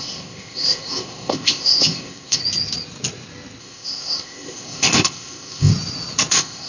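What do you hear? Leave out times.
Birds at a pigeon loft: short high-pitched chirps repeating many times.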